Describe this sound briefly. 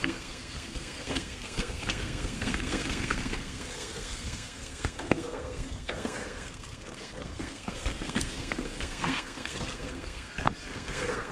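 Mountain bike descending a wet, muddy trail, heard from a rider-mounted camera.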